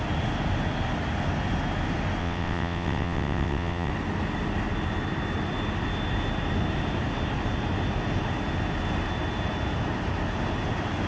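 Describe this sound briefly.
Steady drone and rushing noise of a ship under way: engine running with a constant rush of air and water.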